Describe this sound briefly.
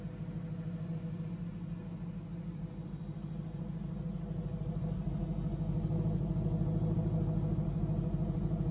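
Coyote 5.0 V8 swapped into a 1967 Mustang, idling steadily through a side-exit exhaust in front of the rear wheel.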